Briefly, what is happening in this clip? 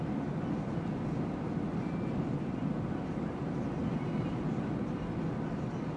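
Car driving at highway speed, heard from inside the cabin: a steady hum of tyres on the road mixed with engine noise.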